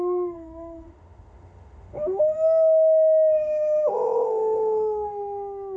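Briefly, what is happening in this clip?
Alaskan Malamute howling, set off by a passing ambulance: three long howls with short pauses between.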